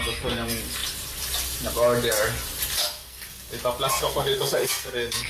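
Pork skin frying in hot oil in a wok, with a metal ladle clinking and scraping against the pan as the pieces are stirred. Bits of voice, perhaps laughter, come and go over it, the loudest about one and a half seconds in.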